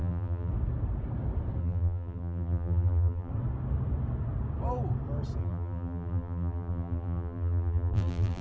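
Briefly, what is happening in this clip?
Car engine and tyre noise heard from inside the cabin.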